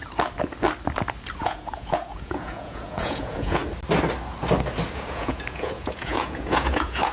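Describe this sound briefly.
Close-miked biting and chewing of passion fruit coated in black sesame seeds: a dense, irregular run of sharp, crisp crunches and crackles from the seeds between the teeth.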